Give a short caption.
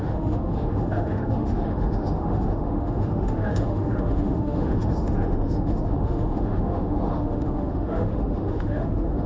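Steady road and engine noise inside a car's cabin while cruising at highway speed.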